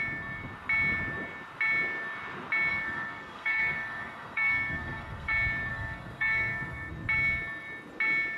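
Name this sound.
crossing bell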